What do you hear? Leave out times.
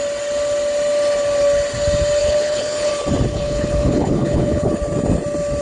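Wet/dry canister shop vacuum running steadily with a constant whine while its hose nozzle is worked over a mattress.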